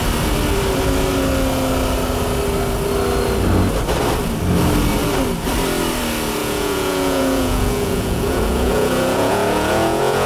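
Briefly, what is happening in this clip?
Lola T70 Mk3B's Chevrolet V8 race engine heard from inside the cockpit on track, its pitch repeatedly climbing under acceleration, dropping sharply at upshifts, and falling away as the car brakes into slow corners.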